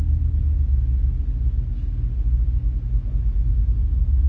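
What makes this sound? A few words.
rumble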